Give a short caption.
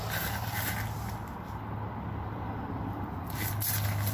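A steady low mechanical hum, like a motor running.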